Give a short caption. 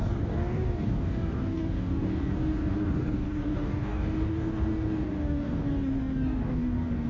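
Ski-Doo MXZ Blizzard snowmobile engine running under way with a steady rush of wind and track noise.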